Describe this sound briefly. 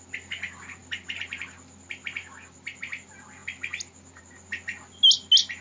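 Caged quail calling.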